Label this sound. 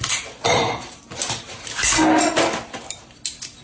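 dishes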